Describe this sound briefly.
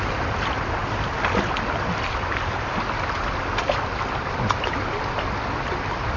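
Steady rush of river water at the bank, with a hooked steelhead splashing and thrashing at the surface now and then.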